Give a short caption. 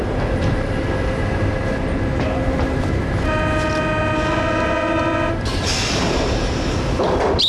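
Paris Métro train rumbling, heard from inside the car.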